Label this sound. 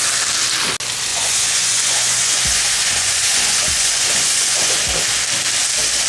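frying onions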